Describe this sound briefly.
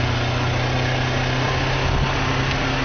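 Sport motorcycle engine running at low speed in traffic.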